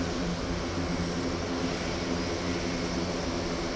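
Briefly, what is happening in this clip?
Airbus A400M Atlas's Europrop TP400 turboprop engines running on the ground with propellers turning.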